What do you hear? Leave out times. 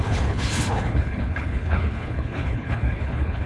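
Freight train of open-top gondola wagons rolling past: a steady low rumble with wheels clicking over the rail joints.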